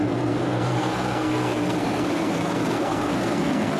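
A pack of racing karts running together around a dirt oval, their many engines blending into a steady, loud drone under throttle.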